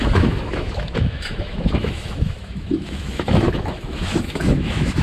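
Wind buffeting the microphone on the open deck of a small fishing boat at sea: a heavy low rumble that swells and drops irregularly, with a few short knocks mixed in.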